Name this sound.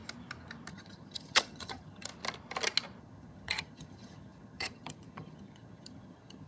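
Lego bricks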